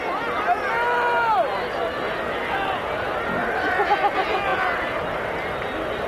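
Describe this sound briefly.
Stadium crowd noise: a steady din of many voices shouting and calling at once, with single yells standing out now and then.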